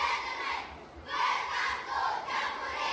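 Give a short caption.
A large group of schoolchildren shouting a rehearsed group yell in unison. The loud chanted phrases are broken by short pauses.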